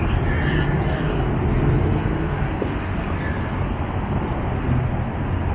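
City road traffic: a steady rumble of car engines and tyres going past.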